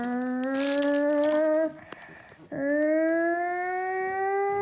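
A dog howling: two long howls, each rising slowly in pitch. The first breaks off about two seconds in, and the second starts shortly after.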